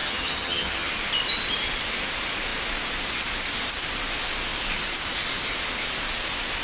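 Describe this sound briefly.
Several small birds chirping and trilling in overlapping short calls, over a faint steady hiss.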